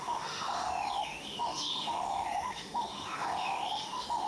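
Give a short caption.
Wild birds calling and chirping.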